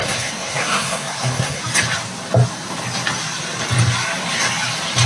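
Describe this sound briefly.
Spatula stirring chicken feet in a frying pan.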